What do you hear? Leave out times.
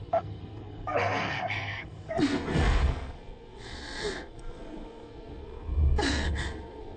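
A young woman gasping for breath again and again, winded and dazed after being knocked down.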